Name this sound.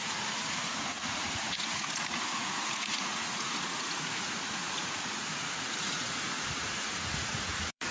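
river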